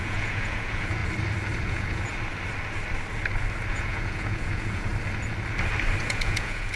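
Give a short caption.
Fat bike rolling along a tarmac path: a steady rumble of tyre noise mixed with wind on the microphone.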